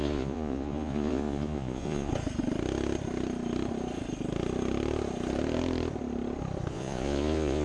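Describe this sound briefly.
Coleman CT200U minibike's single-cylinder four-stroke engine running hard under way, its pitch rising and falling as the throttle is opened and eased off, with brief dips a few times. Wind noise runs underneath.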